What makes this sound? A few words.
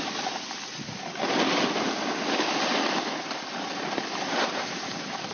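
snow scraping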